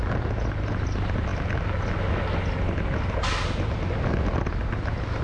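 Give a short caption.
Steady vehicle and road noise while travelling along a road.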